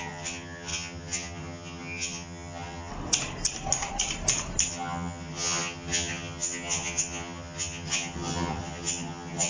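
Typing on a Leaven K550 mechanical keyboard with clicky blue switches: irregular sharp keystroke clicks, a few a second, with a short pause about one and a half seconds in.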